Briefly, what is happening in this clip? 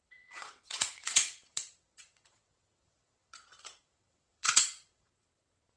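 Sharp snaps and clacks from a pistol being handled and worked.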